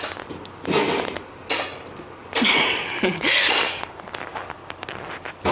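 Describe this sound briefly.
A young Chihuahua puppy giving a series of short huffs and snorts while sniffing close at a watermelon.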